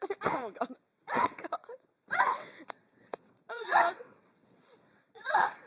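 A girl's loud wordless vocal outbursts: five or so short cries spaced about a second apart, with a sharp click about halfway through.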